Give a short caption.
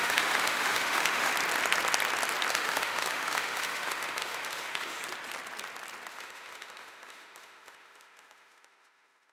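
Audience applauding.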